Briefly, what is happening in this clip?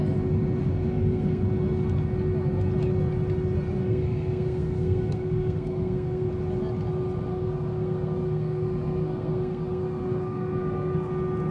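Airbus A320 cabin noise while taxiing.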